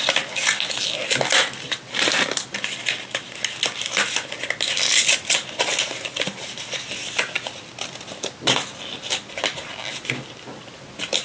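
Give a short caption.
Plastic packaging of a Shopkins toy basket crinkling and tearing as it is opened by hand, with irregular sharp crackles and a few louder snaps.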